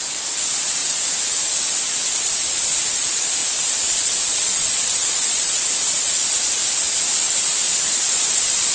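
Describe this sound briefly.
Steady rushing roar of falling water from the Tumpak Sewu waterfall and its streams, an even hiss that runs on without a break.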